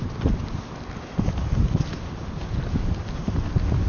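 Footsteps walking on a concrete sidewalk, low thuds about twice a second.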